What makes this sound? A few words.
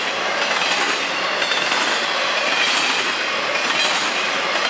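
freight train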